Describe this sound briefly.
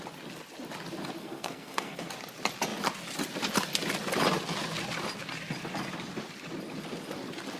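Horse's hooves clip-clopping on a dirt road as a horse pulls a wooden cart past at a walk.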